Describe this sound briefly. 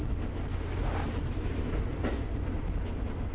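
Diesel train running along the track: a steady low rumble of engine and wheels, with scattered clicks of the wheels over rail joints, heard from inside the car.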